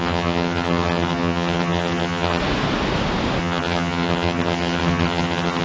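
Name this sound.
waterfall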